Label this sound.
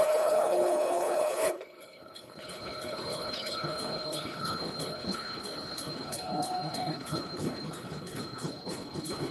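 steam locomotive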